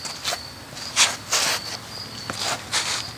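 Cricket chirping: short high chirps at one steady pitch, repeating every half second to a second, with several brief scuffing or handling noises in between.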